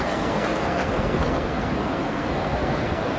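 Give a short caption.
Ocean surf washing over a flat sandy beach: a steady, even rush of small breaking waves and foam.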